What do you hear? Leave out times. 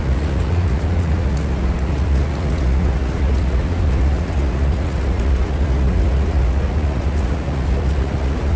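Heavy tropical rain falling on paving and open ground: a dense, steady hiss. Under it, gusts of wind rumble unevenly on the microphone.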